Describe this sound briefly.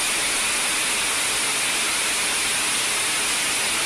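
Rushing whitewater of fast river rapids.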